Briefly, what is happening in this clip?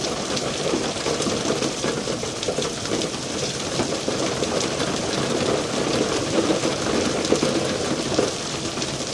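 Heavy rain falling steadily, an even hiss without a break.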